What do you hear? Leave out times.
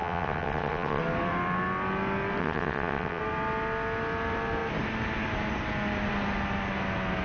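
Kawasaki Ninja ZX-10R's inline-four engine through an SC Project CRT exhaust, riding under load. The revs rise and fall, with several abrupt breaks in pitch as the quickshifter changes gear.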